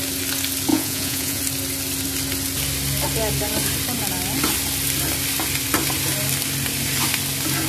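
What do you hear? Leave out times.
Chopped red onions sizzling as they fry in hot mustard oil in a pan, the sizzle starting loudly as they are tipped in. A steel spoon scrapes and knocks against the pan as it stirs them.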